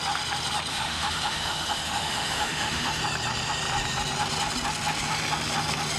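Battery-powered Thomas TrackMaster toy engine running along plastic track, its small electric motor whirring steadily with a fast, even rhythm.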